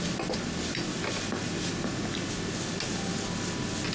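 A few light, sharp clicks and taps, a handful spread over the few seconds, from wires, spade connectors and the plastic timer body being handled.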